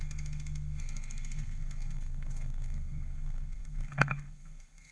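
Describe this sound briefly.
Pickup truck's engine idling steadily.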